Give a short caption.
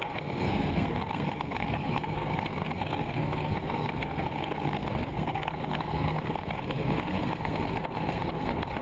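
Engine of the vehicle carrying the camera, heard over steady wind and road rush.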